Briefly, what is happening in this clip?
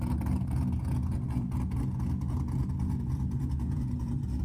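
A Corvette V8 starts with a brief flare and settles into a steady idle.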